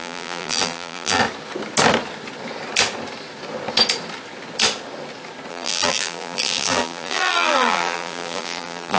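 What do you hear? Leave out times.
Two Beyblade tops, Samurai Ifrit E230CGF and Ninja Salamander SW145SD, spinning and whirring in a plastic stadium, with sharp plastic clacks each time they hit each other or the stadium wall.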